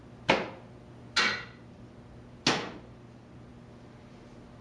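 Three sharp hits of a sword cutting onto a training dummy's arm, one after another over about two seconds, each a quick crack that dies away fast, the second with a brief ring.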